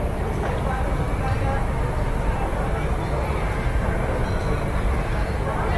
Ascolto il tuo cuore, città, I listen to your heart, city. Several chapters **SCROLL DOWN FOR ALL RECORDINGS** - Noon’s bells with dog at Easter in the time of COVID19 Soundscape
"Noon’s bells with dog at Easter in the time of COVID19" Soundscape
Chapter LXII of Ascolto il tuo cuore, città. I listen to your heart, city
Sunday April 12th 2020. Fixed position on an internal terrace at San Salvario district Turin, thirty three days after emergency disposition due to the epidemic of COVID19.
Start at 11:30 a.m. end at 00:35 p.m. duration of recording 1h:05’:00”